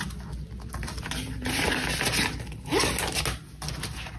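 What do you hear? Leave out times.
Paper banknotes being handled and counted by hand: crisp rustling and crinkling in short spells with brief pauses.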